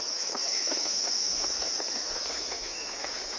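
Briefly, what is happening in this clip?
A steady, high-pitched drone of insects singing in woodland, with faint scattered ticks of footsteps on a path.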